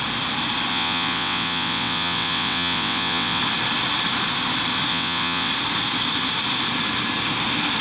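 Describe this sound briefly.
Combine harvester running steadily in the field, its engine and threshing machinery making a continuous drone that slowly grows louder.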